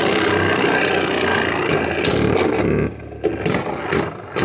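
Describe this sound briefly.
Two Beyblade Burst spinning tops whirring and scraping around a clear plastic stadium.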